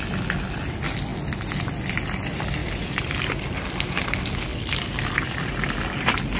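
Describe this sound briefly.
Water running from a garden hose onto potted plants and soil: a steady trickle and splash, with a few brief knocks.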